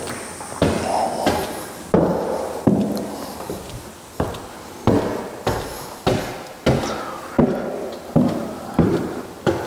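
Footsteps climbing bare, unfinished wooden stair treads: a steady series of hollow knocks, about one every two-thirds of a second, each with a short ring.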